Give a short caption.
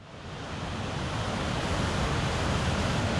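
Steady rush of a shallow river running over rocks, with a low rumble of wind on the microphone.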